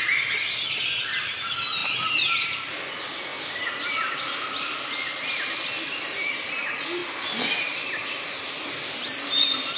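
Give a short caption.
A chorus of barbets, frogs and other forest birds calling and chirping over one another.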